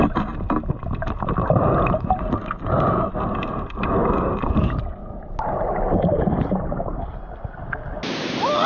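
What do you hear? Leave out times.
Muffled underwater sound while spearfishing among rocks: water gurgling and sloshing against the camera.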